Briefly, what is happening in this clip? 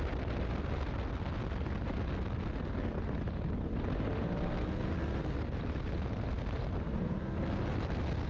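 Polaris RZR side-by-side engine running hard, heard from inside the open cab.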